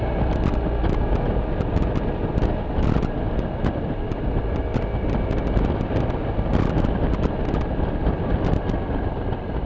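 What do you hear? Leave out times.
Suzuki Burgman 650 scooter's parallel-twin engine running under way, with a steady rush of wind and road noise. Scattered sharp clicks come through during most of the ride.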